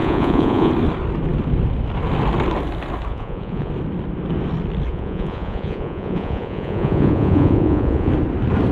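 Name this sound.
inline skates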